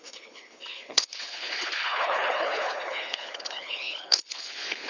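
Two rifle shots about three seconds apart, fired at coyotes at night. The first, about a second in, is the loudest, and a loud rushing hiss follows it.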